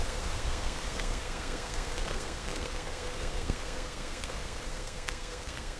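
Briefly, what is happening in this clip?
Steady rain sound: an even hiss with scattered small drop-like clicks and a faint steady tone underneath, slowly fading out.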